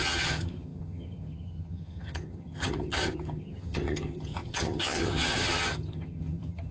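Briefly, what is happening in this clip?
Socket ratchet clicking in about four short runs, with scattered knocks of the socket and tools, as the bolts of a tractor engine's oil pump bottom cover are loosened.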